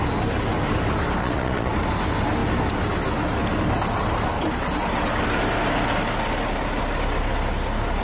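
Heavy truck's diesel engine running with a steady deep rumble. A high-pitched beep repeats about every three quarters of a second and stops about five seconds in.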